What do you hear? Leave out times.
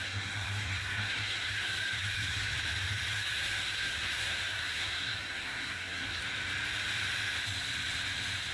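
Can-Am ATV engine running under way.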